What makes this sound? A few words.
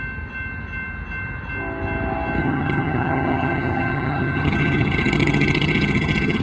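train horn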